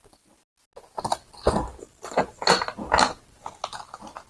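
Frosted plastic cash-envelope cards and paper sheets being handled and tucked into a binder wallet: a run of soft, irregular crinkles and rustles starting about a second in, loudest a little past the middle.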